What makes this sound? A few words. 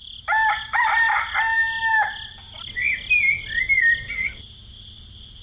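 rooster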